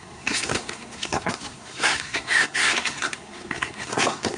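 Pages of a glossy CD booklet being turned and handled: an irregular run of short paper rustles with a few light flicks.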